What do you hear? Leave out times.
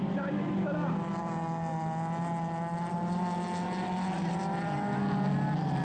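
Several dirt-track racing cars' engines running hard, overlapping, each revving up and dropping in pitch again and again as the cars race around the circuit.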